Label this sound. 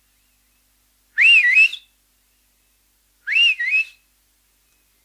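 finger whistle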